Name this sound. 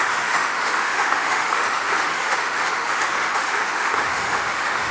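applause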